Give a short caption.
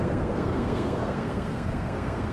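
Steady rush of wind buffeting the microphone.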